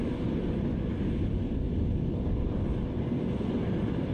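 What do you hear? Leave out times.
Case IH combine harvester running under load while cutting wheat: a steady drone of engine and threshing machinery, with faint steady hums that come and go.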